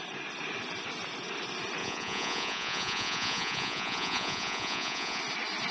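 Steady jet-engine rush from a large radio-controlled model C-17 transport plane, growing slightly louder, then cutting off abruptly near the end.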